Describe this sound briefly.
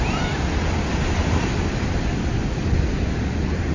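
Ocean surf breaking on a sandy beach: a steady rushing wash of waves, with a low rumble of wind on the microphone.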